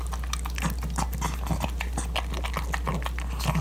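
A pug eating ground beef: fast wet smacking and chewing clicks, broken about twice a second by short, low, pig-like grunts.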